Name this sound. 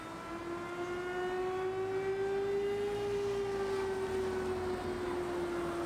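siren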